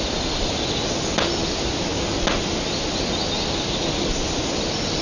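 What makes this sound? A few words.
forest ambience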